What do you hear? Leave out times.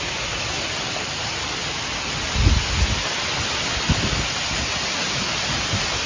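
Heavy hail falling steadily, a dense unbroken hiss of hailstones hitting the ground, steps and railings.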